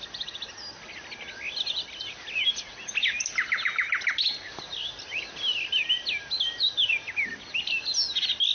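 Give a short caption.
A songbird singing in separate phrases with pauses between them, mixing varied chirps with fast runs of evenly repeated notes.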